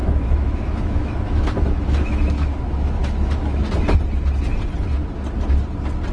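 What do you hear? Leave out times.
Motorhome driving, heard from inside the cab: a steady low engine and road rumble with frequent rattles and knocks.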